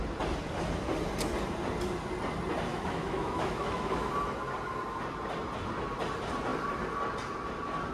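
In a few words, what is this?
subway train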